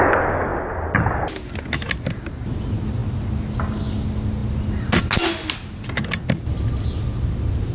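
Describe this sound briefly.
Shots from a .22 Air Venturi Avenger PCP air rifle.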